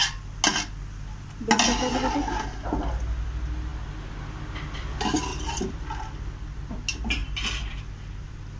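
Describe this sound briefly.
Metal spoon scraping and knocking against a large metal pot while chopped dried coconut fries in ghee, with a light sizzle from the hot fat. The strokes come in irregular bunches.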